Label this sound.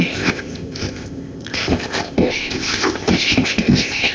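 tortilla basket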